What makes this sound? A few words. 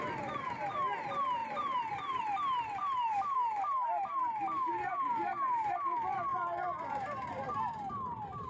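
siren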